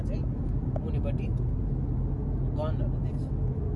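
Steady road and engine rumble heard inside the cabin of a moving car, with brief snatches of voice.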